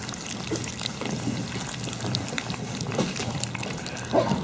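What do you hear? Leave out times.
Havanese puppies eating wet food from a stainless steel bowl: wet smacking, lapping and chewing, with scattered small clicks.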